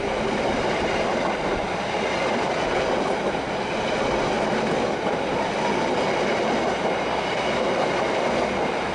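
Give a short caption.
Argo Wilis express train passing through the station at speed.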